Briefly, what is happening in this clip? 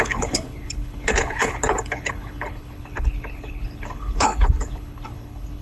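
Light, irregular clicks and metallic clinks of hand tools and metal mounting hardware as a solar street light is fastened to its wall bracket.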